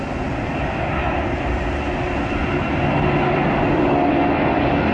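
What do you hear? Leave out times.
A McDonnell Douglas MD-11 trijet's engines at takeoff thrust as it lifts off and climbs out, the jet noise and high turbine whine growing louder as it comes close.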